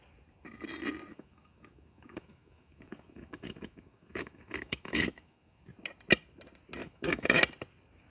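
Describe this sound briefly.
Metal wheel-mount brackets and bolts being fitted by hand against a boat's transom: scattered clinks, knocks and scrapes with short quiet gaps between them.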